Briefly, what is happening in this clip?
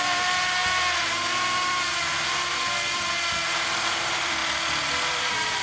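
Porter-Cable PCC620 20V cordless hammer drill boring into a concrete beam with a half-inch masonry bit: a steady motor whine over dense drilling noise.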